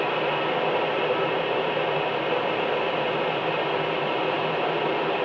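GE J79 turbojet engine running steadily on a test stand: an even, unbroken roar that holds the same level throughout.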